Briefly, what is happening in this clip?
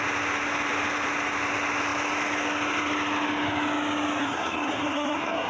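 Hyundai crawler excavator's diesel engine and hydraulics running, a loud steady drone with a whine.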